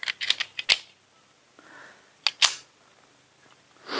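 Handling of a Colt Competition 1911 9mm pistol: a quick run of small metal clicks, then two sharp clacks just under two seconds apart.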